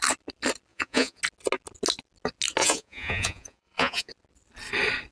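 Close-miked eating sounds of noodles: a quick run of wet mouth clicks and smacks, with a fork scraping the plate and two short rushing, slurp-like noises about three and four and a half seconds in.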